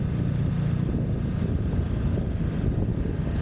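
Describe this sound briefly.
Motorcycle engine running steadily at cruising speed, a low drone mixed with wind rushing over the microphone.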